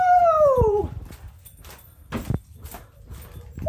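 A man's long, held yell of celebration that drops in pitch and breaks off about a second in, followed by a few knocks from handling, and a second shorter yell near the end.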